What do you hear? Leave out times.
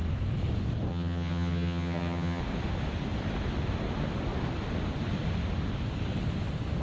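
Wind buffeting the camera's microphone during a steady ski descent, a continuous low rush, with the skis hissing and scraping over groomed and chopped-up snow.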